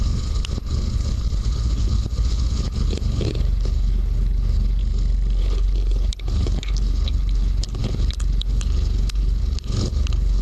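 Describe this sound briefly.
Inflatable hovercraft's engine and lift/thrust propeller running steadily in a loud, deep rumble while it glides over snow.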